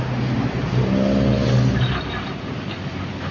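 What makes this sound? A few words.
traffic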